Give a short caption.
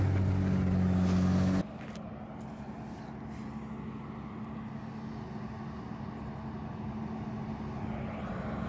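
Diesel refuse truck running close by.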